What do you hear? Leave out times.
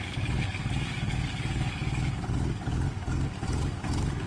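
Engine of a small tracked rice-hauling tractor, loaded with sacks of rice, working hard as it climbs a steep dirt ramp. It runs heavy and steady.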